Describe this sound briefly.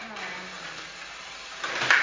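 Stiga Play Off rod table hockey game in play: a steady run of sharp clicks and clacks as the metal rods are pushed, pulled and spun and the puck strikes the players and the boards.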